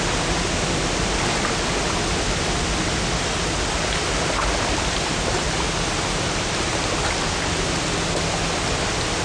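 Steady outdoor rushing noise with a faint low engine hum underneath from a large container ship and its escort tug moving slowly on the river.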